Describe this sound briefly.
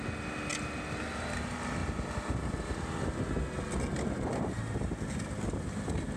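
Tracked armoured vehicle's engine running steadily, with its tracks clattering and squelching through mud as it moves.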